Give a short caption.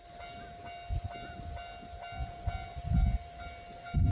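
Kintetsu electric train passing close by, its wheels clattering clickety-clack over the rail joints.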